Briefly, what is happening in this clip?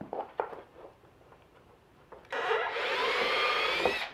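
Cordless drill boring a 1/4-inch through hole in the toboggan's plastic base for the hauling crossbar.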